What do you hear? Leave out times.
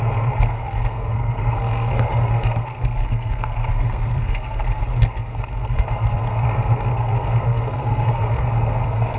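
Steady rush of wind and rumble of bicycle tyres on pavement, heard through a handlebar-mounted GoPro Hero 4 while riding.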